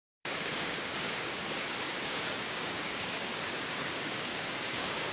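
A loud, even burst of static-like hiss that switches on abruptly about half a second in and cuts off just as abruptly near the end, with dead silence either side.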